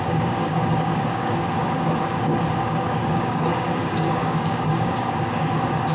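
Room air conditioner running: a steady low hum over an even hiss, with a few faint clicks in the second half.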